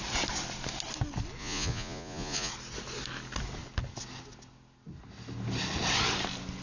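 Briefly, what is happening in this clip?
Handling noises around and inside a frozen Renault Laguna II: scraping and rustling, with sharp knocks and thunks from the door and cabin.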